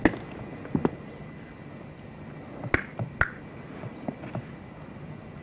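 Footsteps over rubble and broken clay roof tiles: irregular sharp clicks and knocks, the two strongest a little past the middle with a brief clink.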